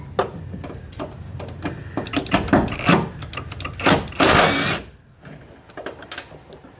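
Cordless impact wrench on a motor-mount bolt. A few clinks and knocks as the socket is seated, then about a second of rapid hammering about four seconds in as it spins the bolt loose.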